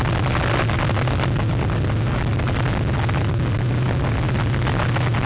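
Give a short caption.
Storm wind blasting an outdoor camera's microphone.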